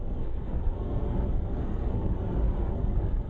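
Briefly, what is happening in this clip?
Steady car cabin noise while driving: a continuous low rumble of engine and tyres on a wet, slushy road, heard from inside the car.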